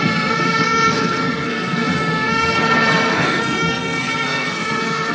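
Football stadium crowd noise on a TV match broadcast, with several steady held tones over it.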